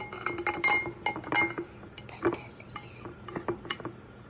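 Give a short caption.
Tall glass vase knocked from inside, clinking and ringing.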